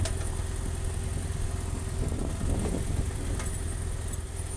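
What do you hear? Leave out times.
Adventure motorcycle engine running at low revs on a rough dirt-trail descent, with a steady low rumble.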